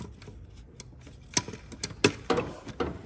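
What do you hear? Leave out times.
Socket ratchet clicking in quick runs, with a few knocks of metal on metal, as the throttle body's 5 mm hex bolts are undone.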